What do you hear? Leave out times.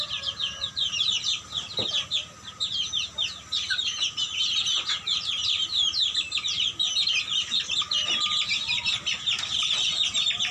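Young kampung chickens (Indonesian native chickens) in a cage peeping and chirping without pause: a dense, high-pitched chatter of many birds at once.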